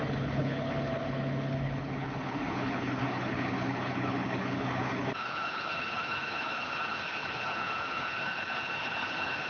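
Heavy multi-axle road-mobile missile launcher's diesel engine running as it drives, a steady low drone. About five seconds in this cuts sharply to a hissing high-pressure water spray with a steady high whine, as the launcher is hosed down for decontamination.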